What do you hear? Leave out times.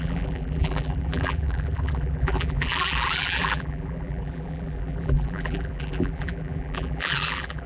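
Cordless impact wrench hammering in five short bursts as it spins the lug nuts off a car wheel, the last burst the longest, with small clicks and handling noises between.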